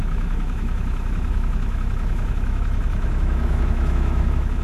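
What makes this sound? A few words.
boat engine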